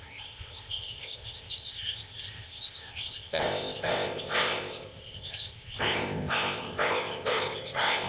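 Footsteps crunching on gravel, about two a second, start about three and a half seconds in. Faint high bird chirps sound throughout.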